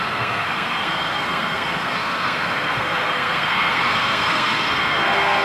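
Aircraft engines running: a steady rush with a thin high whine, growing slightly louder through the second half.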